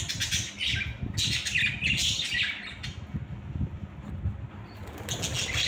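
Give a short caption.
A caged flock of budgerigars chirping and chattering, coming in bursts of rapid calls with short lulls between them.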